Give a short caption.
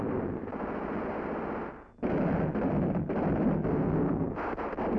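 Loud, continuous rapid automatic gunfire.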